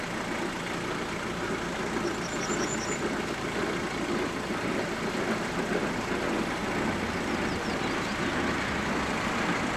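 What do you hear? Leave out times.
Open-air background noise with faint vehicle engine sound and two short low rumbles.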